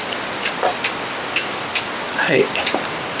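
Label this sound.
spinning toy mechanism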